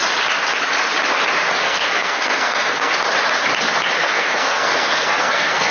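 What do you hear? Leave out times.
Audience applause.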